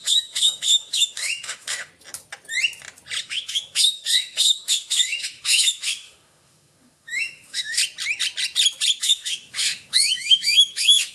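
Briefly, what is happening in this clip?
Javan myna singing in long, loud phrases of fast chattering and squawking notes, with a few short pauses between phrases.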